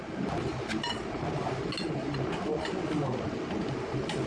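Light metallic clinks and taps as a steel bracket and a galvanized square tube are handled and fitted together, a few sharp clicks about a second apart, over a steady low background noise.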